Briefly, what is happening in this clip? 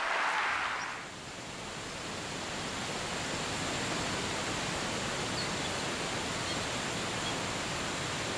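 Steady rush of a waterfall.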